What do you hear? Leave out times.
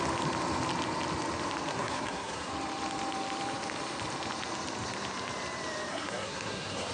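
Sur-Ron electric dirt bike under way on wet pavement: the electric drive whines, its pitch rising and falling with speed, over a steady hiss of wet tyres, rain and wind.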